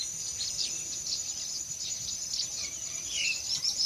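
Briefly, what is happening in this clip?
Steady high-pitched insect trill, with birds chirping over it.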